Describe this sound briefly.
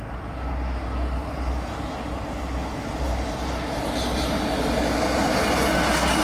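Metrovagonmash diesel railcar passing close by: a steady low engine drone under rail and wheel noise.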